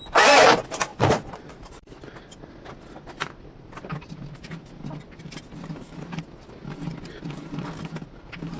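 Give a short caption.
Rotary sheet-metal roller machine turning a galvanized steel ring through its rollers: steady clicking and metallic rattling with a faint low hum.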